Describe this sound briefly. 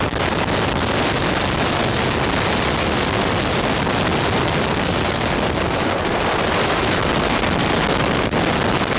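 Open-cockpit microlight in flight: a steady engine drone under a loud rush of wind over the microphone.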